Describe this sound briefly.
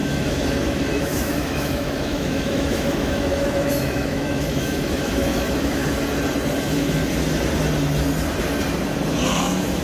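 Union Pacific freight train of autorack cars rolling steadily past: a continuous loud rumble and rattle of steel wheels on rail, with a faint steady squeal from the wheels and occasional clicks.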